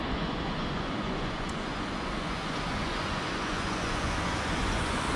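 Steady low rumble of a train standing at a station platform, with no distinct knocks or horn.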